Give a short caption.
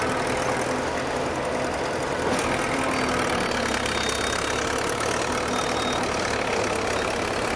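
The engine of a Menck M40 cable excavator with a backhoe bucket runs steadily while the machine digs and loads.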